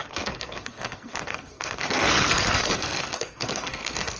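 Clear plastic packaging crinkling and crackling as it is handled, in a dense patter of small crackles that grows loudest from about two seconds in to about three and a half seconds.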